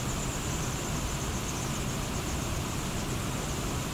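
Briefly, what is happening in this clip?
Steady rushing of a waterfall and river.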